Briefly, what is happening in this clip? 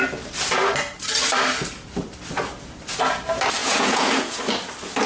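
Empty aluminium drink cans and other table clutter clinking and clattering as they are picked up and tossed aside, in irregular knocks.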